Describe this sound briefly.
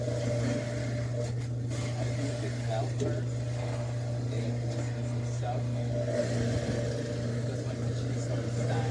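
Horizontal masticating juicer running with a steady low motor hum as produce is pushed down the chute and ground by the auger.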